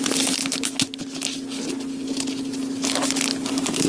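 Plastic comic book bag crinkling as its taped flap is peeled open, with a quick run of sharp crackles in the first second, a quieter stretch, and more rustling near the end.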